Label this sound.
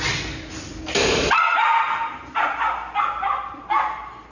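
dog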